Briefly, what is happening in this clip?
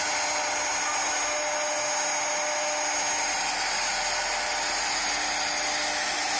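CNC router spindle cutting into a wooden door panel.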